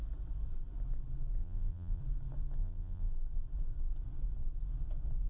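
Van driving, heard from inside the cabin: a steady low rumble of engine and road noise.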